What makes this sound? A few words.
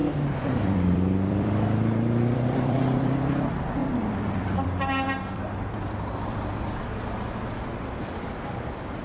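truck horn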